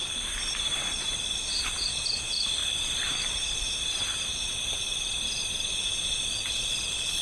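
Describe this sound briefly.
Night-time insect chorus: several steady high-pitched trills layered at different pitches, one of them swelling and fading in slow pulses.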